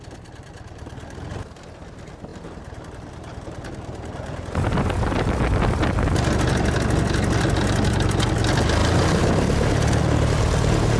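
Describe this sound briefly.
De Havilland DH-83 Fox Moth's Gipsy Major four-cylinder engine heard from the open cockpit. It runs at low power.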